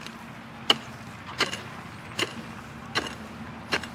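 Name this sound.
pickaxe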